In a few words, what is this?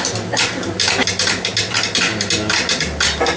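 clicks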